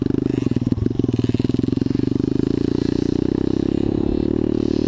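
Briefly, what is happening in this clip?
Motocross dirt bike engine being ridden hard around a track, heard close up from a camera on the bike: the pitch climbs and drops again and again as the rider opens and closes the throttle and shifts.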